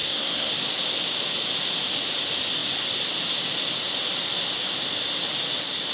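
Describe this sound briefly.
Steady high-pitched hiss of the creekside bush.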